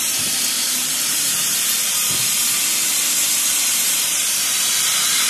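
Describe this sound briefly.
Electric angle grinder with an abrasive disc grinding the metal of a truck differential housing: a steady, hissing grind that starts suddenly and holds evenly, with a faint motor whine underneath.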